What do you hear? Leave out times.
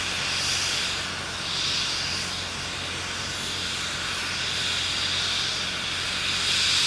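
Helicopter running on a helipad.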